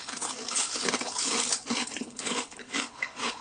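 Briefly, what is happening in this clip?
Someone chewing crunchy potato crisps (Lorenz Crunchips with one ridged and one X-cut side), an irregular run of crisp crunches.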